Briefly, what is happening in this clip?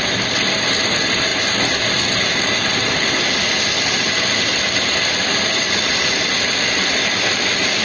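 Metal-spinning lathe running steadily with a copper kettle body turning on it: a constant whir with a high hiss that does not change.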